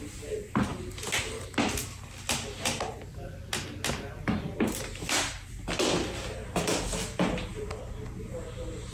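Footsteps on a hardwood floor and wooden stairs, irregular, about two steps a second, stopping about seven and a half seconds in.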